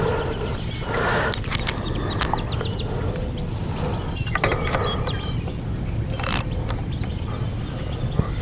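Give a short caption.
Socket ratchet clicking in short runs as it turns the fitting on a small wind turbine generator's shaft.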